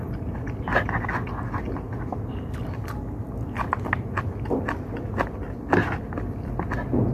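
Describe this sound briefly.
Close-up chewing and crunching of food.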